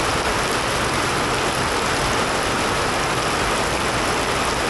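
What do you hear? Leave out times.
Rain falling steadily, an even hiss that holds without a break.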